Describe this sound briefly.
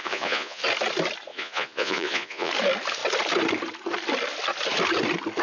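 Hand ice auger being pulled up and pushed back down in a freshly drilled hole through river ice, sloshing and crunching through water and ice slush in a run of uneven strokes.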